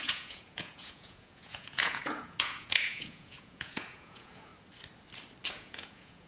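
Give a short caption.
A deck of oracle cards being shuffled and handled by hand.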